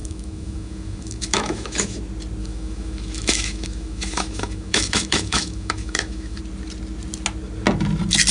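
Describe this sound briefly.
Plastic sequins dropped by hand onto slime in a glass tray and shaken from a small plastic cup: irregular light clicks and rattles, with several louder rattling clusters.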